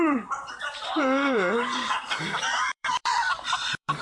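A person's voice making drawn-out wordless wailing calls, the pitch swooping up and down, twice in the first two seconds. The sound cuts out briefly twice about three seconds in.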